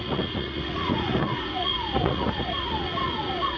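Siren sounding a repeated falling tone, about two sweeps a second, starting about half a second in, over the engine and road noise of a car driving fast, heard from inside the car.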